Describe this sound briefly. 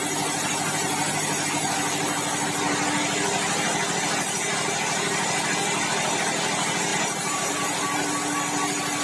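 Sawmill band saw running steadily while ripping red meranti timber into boards: a continuous machine hum with the hiss of the blade in the wood.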